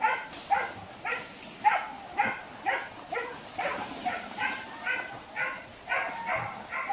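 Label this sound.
dog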